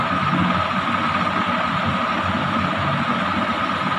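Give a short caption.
Steady machine running noise: a constant low hum with an even whine above it, unchanging throughout.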